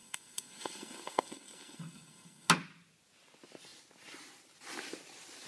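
Handling sounds: scattered light clicks and rustling, with one sharp knock about two and a half seconds in. No steady motor sound from the wheel is evident.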